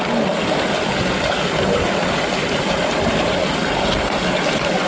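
Steady rush of running water, with a few light clicks near the end.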